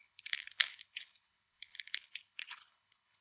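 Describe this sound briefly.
Red-and-blue modelling clay cube crackling and popping as fingers squeeze and knead it, in irregular crunchy bursts.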